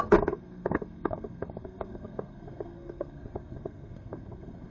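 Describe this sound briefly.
Hard objects knocking and clinking.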